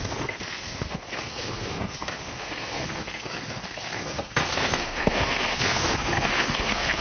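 Footsteps through snow while walking, over a steady hiss that suddenly gets louder about four and a half seconds in.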